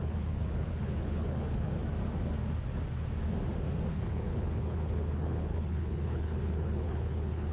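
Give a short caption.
Steady, loud drone of a twin-turboprop jump plane in flight, with wind rushing past the open jump door and buffeting the microphone.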